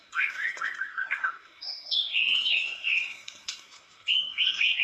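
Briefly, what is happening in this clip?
White-rumped shama (murai batu) singing loud, varied phrases of rapid whistled notes, each phrase a quick run of repeated notes, mostly falling in pitch, with short pauses between phrases.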